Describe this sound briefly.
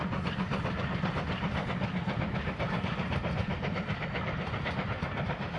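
Steam locomotive hauling a passenger train past under power.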